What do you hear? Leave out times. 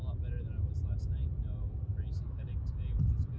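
Steady low road and engine rumble inside a car's cabin at highway speed.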